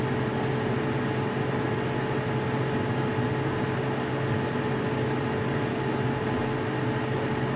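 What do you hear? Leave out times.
Portable air conditioner running in cooling mode with its fan at maximum speed: a steady rush of air over a constant low hum, with a couple of steady mid-pitched tones, unchanging throughout.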